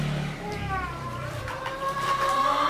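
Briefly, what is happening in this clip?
A young child crying and whining in wavering, rising and falling wails.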